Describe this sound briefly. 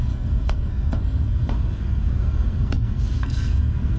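Cleaver chopping roasted meat on a thick wooden chopping block: sharp knocks at irregular intervals, sometimes in quick runs, over a steady low rumble.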